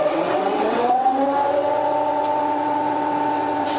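Electric motor of a bench woodworking machine spinning up: its hum rises in pitch for the first second or so, then settles into a steady running tone.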